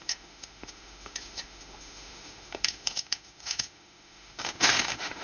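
Light clicks and taps of hard plastic as two push-down speaker terminal plates are handled and turned over, followed about four and a half seconds in by a louder rustle of handling that lasts about a second.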